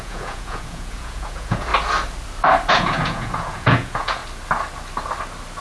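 A few sharp knocks and clacks of hard objects being handled and set down, the loudest about two and a half and three and a half seconds in, over faint room noise.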